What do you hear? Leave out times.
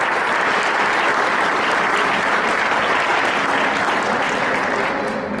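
Audience applauding.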